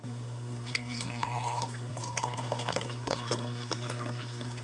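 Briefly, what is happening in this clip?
Beer poured from a glass bottle into a tall glass: a steady pour with fizzing that runs most of the time.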